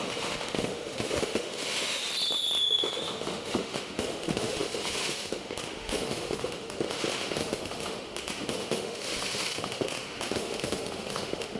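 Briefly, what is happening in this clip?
Aerial fireworks bursting overhead at close range: a dense, continuous run of bangs and crackling.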